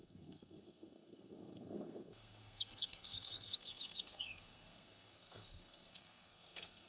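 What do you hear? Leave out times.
Japanese wagtail singing.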